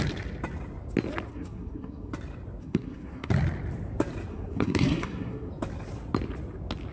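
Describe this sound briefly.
A ball being hit against a wall over and over.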